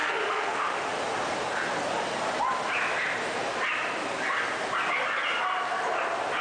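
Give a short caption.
Dogs barking and yipping over and over, many short barks overlapping, over the steady chatter of a crowd.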